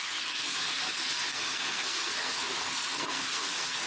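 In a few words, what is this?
sizzling syrup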